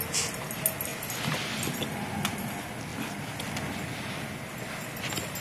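A dog whining faintly in short, thin calls, with a few soft clicks over a quiet outdoor background.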